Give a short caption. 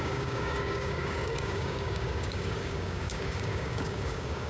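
Low rumble of a passing engine, its pitch falling slowly as it fades away, with a few faint clicks.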